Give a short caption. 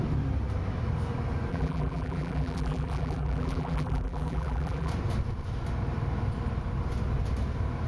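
Engine drone of a double-decker bus heard from inside the upper deck, with a faint wavering whine and scattered small clicks and rattles from the bus body and fittings.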